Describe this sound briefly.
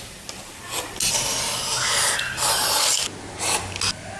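Leatherworking tools on leather over a plastic board: a blade cutting and a scribe marking thick leather, heard as scraping and rubbing with many small clicks, broken into short pieces by edits.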